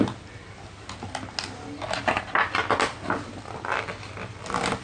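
Pages of a hardcover picture book being turned and handled: a soft thump just after the start, then an irregular run of light paper rustles and taps.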